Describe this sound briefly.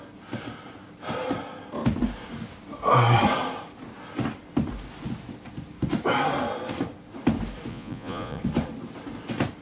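A man breathing hard through a set of squats.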